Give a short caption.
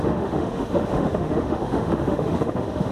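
Passenger train coach running at speed, heard from an open doorway: a steady rumble of wheels on rails with a clack from the rail joints now and then.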